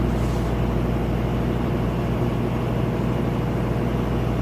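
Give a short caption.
Steady machine hum with a couple of faint steady tones running through it.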